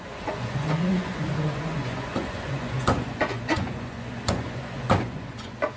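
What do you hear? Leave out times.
Metal spoon clinking and scraping against a large aluminium basin and a plate as cooked food is scooped out, in many short sharp knocks. A low hum comes and goes underneath.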